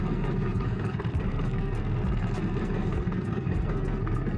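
5 hp Evinrude two-stroke outboard motor running steadily at low trolling speed, a continuous low drone.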